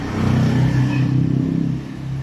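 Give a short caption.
A motor vehicle passing close by.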